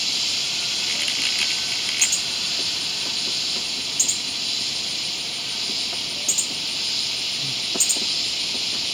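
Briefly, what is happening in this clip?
Swamp cicada (Neotibicen tibicen) calling: a steady, even buzz that holds without a break.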